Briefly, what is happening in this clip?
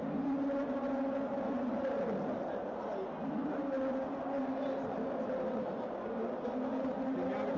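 People's voices calling out in a large sports hall in long calls held at a steady pitch, over a background of crowd noise.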